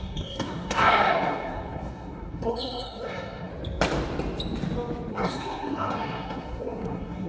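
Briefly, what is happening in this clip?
Badminton racket strings striking a shuttlecock in a doubles rally.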